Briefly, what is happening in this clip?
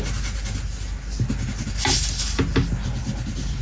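Leo&Leo Carbon Line wax-core colored pencil faintly scratching over paper as it colours.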